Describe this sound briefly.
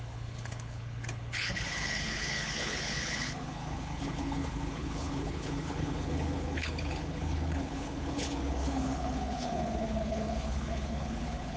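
Drain jetting machine's engine running steadily, its pitch rising and falling as it pumps water down the jetting hose into a blocked drain.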